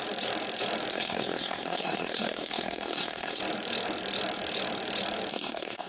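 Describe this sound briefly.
Several bicycles ridden along a paved path, with a steady sound throughout.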